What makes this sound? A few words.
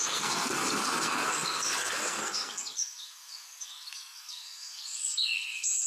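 birds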